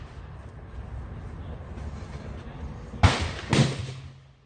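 Two gunshots on an outdoor firing range, sharp cracks about half a second apart, each with a short echoing tail. They are too close together to come from the bolt-action rifle lying still on the rest, so they come from other shooters on the line.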